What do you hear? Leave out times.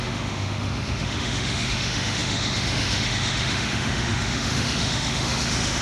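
Union Pacific diesel locomotives running under power as they lead a freight train closer.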